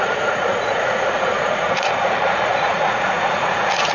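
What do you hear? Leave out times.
A train of passenger coaches running past at a distance.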